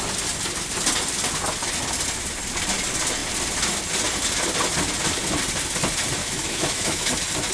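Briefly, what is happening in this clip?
Belt-driven jaw crusher running loaded with rock, a continuous machine din over dense, irregular knocks and cracks of stone being broken in its jaws.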